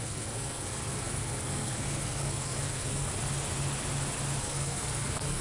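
Steady insect hiss in the woods, with a faint low pulsing about three times a second and two sharp clicks near the end.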